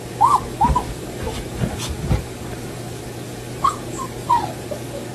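Small dog whimpering in short, high whines: a pair about half a second in and three more near the end, the last one sliding downward. A few soft thumps fall in between.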